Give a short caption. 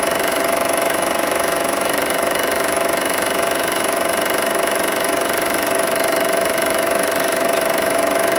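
Super 8 film projector running steadily: the motor and fan whirring with a constant hum, under the rapid, even clatter of the film-advance mechanism.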